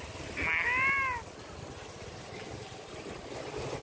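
A cat meowing once, a single rising-then-falling call about a second in.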